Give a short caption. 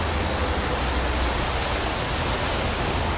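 Sea surf washing against a rocky shore, with wind buffeting the microphone.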